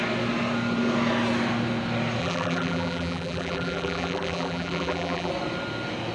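Silver Airways ATR twin turboprop climbing out after takeoff: a steady low propeller drone that fades as it flies away. Over it a vehicle's reversing alarm beeps about once a second.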